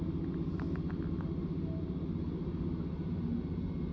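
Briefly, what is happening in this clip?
Steady low rumble of a Class 156 diesel multiple unit's underfloor Cummins diesel engine running, heard inside the passenger saloon.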